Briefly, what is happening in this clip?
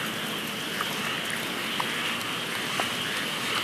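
Steady rain falling on floodwater and wet ground, with frogs calling throughout.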